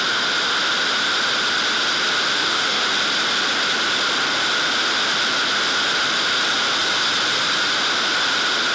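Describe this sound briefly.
Loud, steady rush of slipstream wind over a camera mounted on the back of a Nimbus-2 sailplane's fuselage, with a steady whistling edge in the hiss, as the glider descends with its brake parachute deployed.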